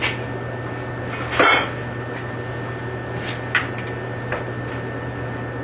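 Metal clinks from handling copper pipe and plumbing tools: one sharp clink about one and a half seconds in and a few light ticks later, over a steady low hum.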